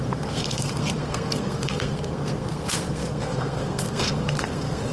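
Paper rustling and crinkling as greeting cards and envelopes are handled, with a few sharp clicks about two and three seconds in, over a steady low hum.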